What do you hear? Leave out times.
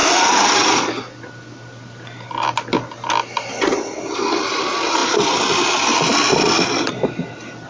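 Piko BR 80 HO-scale model steam locomotive, freshly serviced, whirring as its small electric motor and gears drive it along the track, with sharp clicks from the wheels and from handling as it is set back on the rails.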